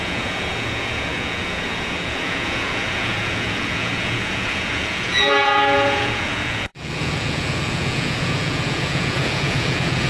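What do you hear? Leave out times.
KAI CC 206 diesel-electric locomotives passing through a station: a steady diesel engine drone with the rumble of wheels on rail.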